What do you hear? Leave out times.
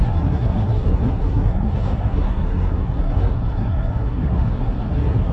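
Car driving along a road: a steady, unbroken rumble of tyre and engine noise.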